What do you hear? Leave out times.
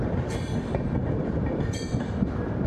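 Indian Railways superfast express train running past at speed close by: a steady, loud rumble of wheels on the track with clickety-clack, and now and then a short, sharp metallic tick from the wheels and rails.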